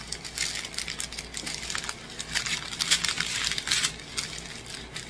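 Small clear plastic bags of diamond-painting drills crinkling and rustling as they are handled, in a run of irregular crackly clicks.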